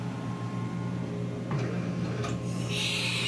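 1998 Haas VF-2 CNC vertical mill humming steadily, with two clicks. About two and a half seconds in, a steady high-pitched whine of the spinning spindle starts up and holds.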